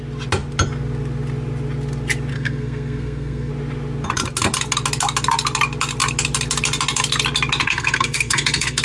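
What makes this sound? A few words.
food preparation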